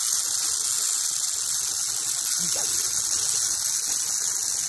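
Steady high whirring hiss of a sky bicycle's grooved wheels rolling along its steel cable.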